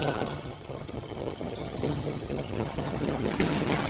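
Futsal players' footsteps and ball kicks on an indoor court in a large sports hall: an irregular patter of quick steps and knocks, loudest a little after three and a half seconds in.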